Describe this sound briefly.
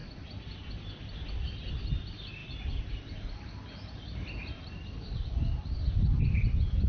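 Outdoor ambience: small birds chirping now and then over a steady low rumble.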